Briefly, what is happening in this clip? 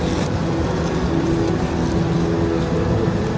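Steady outdoor city ambience, mostly the even rumble of distant road traffic.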